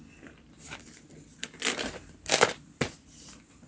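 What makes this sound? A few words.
plastic bag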